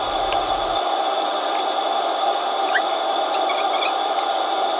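Steady hum of a kitchen fan, with faint clicks and soft squishing as thick cooked maja blanca (corn and coconut-milk pudding) is scooped from a pan into a plastic container.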